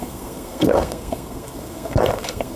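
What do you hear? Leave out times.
Close-miked swallowing.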